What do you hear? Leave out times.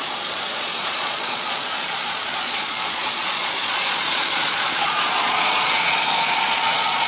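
Battery-powered Tomy Plarail D51 200 toy steam locomotive running on its track, its small motor and plastic gears whirring steadily.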